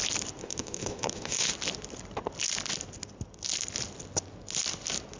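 Pink foam-bead slime (floam) squished and pressed by fingers, giving crunchy crackling and popping in short bursts about once a second, with sharp clicks in between.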